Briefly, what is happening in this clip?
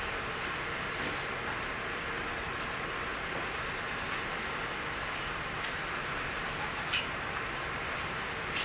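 Steady background hiss of a classroom's room tone, with a few faint short ticks.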